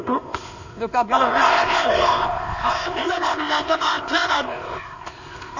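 A single sharp crack of a cricket bat striking the ball about half a second in, followed by several seconds of loud, excited shouting from men at the ground celebrating the hit.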